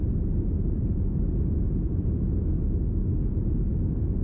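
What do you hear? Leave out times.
Steady low rumble inside the cabin of a Boeing 787-10 as it taxis onto the runway. The engines are at taxi power, with no spool-up for the takeoff roll yet.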